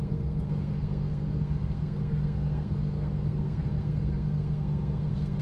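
Steady cabin hum inside a McDonnell Douglas MD-90 taxiing, its rear-mounted IAE V2500 turbofans at idle: an even drone with a strong low tone.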